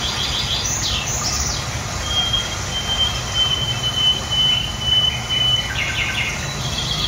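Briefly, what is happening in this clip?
Small songbirds chirping and calling at intervals.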